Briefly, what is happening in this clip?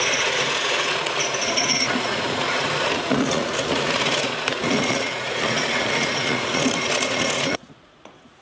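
Electric hand mixer running, its beaters whipping butter and honey in a stainless steel bowl until light and fluffy.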